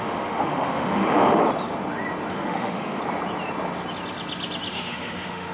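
Outdoor nature ambience: a steady wash of wind noise that swells louder about one and a half seconds in, with a few short bird chirps and a quick run of rapid chirps near the end.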